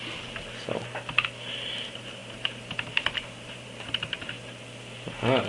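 Keys of a small plastic mini USB keyboard clicking in an irregular run of keystrokes between about a half and four seconds in.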